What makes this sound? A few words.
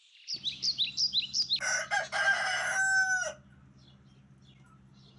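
rooster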